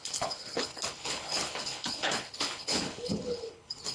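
A cat playing with a Christmas tree toy on a laminate floor: irregular rustles, scratches and light taps from the toy and its claws. A brief low tone comes a little after three seconds in.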